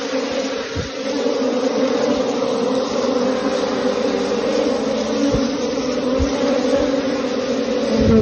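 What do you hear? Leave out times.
A colony of honeybees buzzing on their exposed combs: a steady, even hum of many wings, with a few single bees swelling louder as they fly close. A few short knocks break in.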